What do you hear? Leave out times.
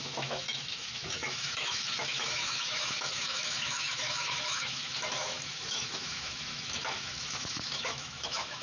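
Chopped onion and garlic sizzling in hot oil in a non-stick kadai while a spatula stirs them, with short scrapes and taps of the spatula against the pan.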